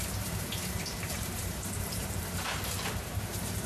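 Restaurant kitchen background: a steady low hum of kitchen equipment under a faint crackle, with a few small clicks and one brief clatter about two-thirds of the way through.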